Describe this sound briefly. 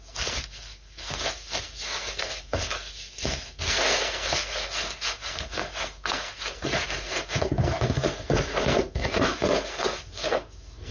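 Cardboard box being handled as it is packed and its flaps folded shut: irregular rustling, scraping and crinkling of cardboard and packing material.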